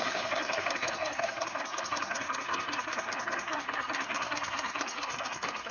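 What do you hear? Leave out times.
Small single-cylinder flathead engine with its cylinder head removed, turning over steadily with a rapid, even mechanical clatter.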